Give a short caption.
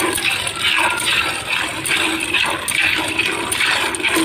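Cow being milked by hand.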